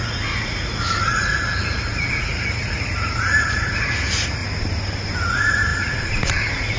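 Asian koel calling again and again, a rising note about every two seconds, over a steady low background hum. A sharp click comes near the end, then the sound drops out briefly.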